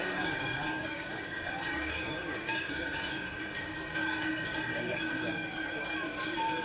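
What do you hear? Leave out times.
Cowbells on Hérens cows ringing continuously, several bells overlapping, over the murmur of a crowd.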